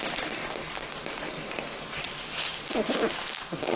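Pet rabbit chewing banana: quick, regular clicks of its teeth, about four a second.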